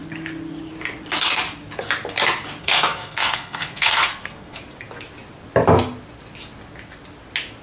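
Kitchen scissors snipping through cooked king crab leg shells, with the shells cracking as they are cut and pried open: a run of sharp crunches and snaps, most of them in the first half, and one heavier crack about five and a half seconds in.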